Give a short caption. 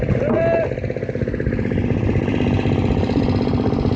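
Small fishing boat's engine running steadily at low revs with a fast, even beat.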